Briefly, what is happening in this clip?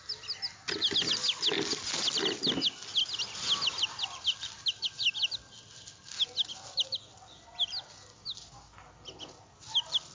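Baby chicks and ducklings peeping.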